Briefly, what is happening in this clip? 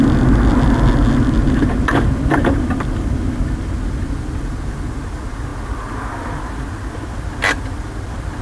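Road and engine noise inside a car's cabin while driving.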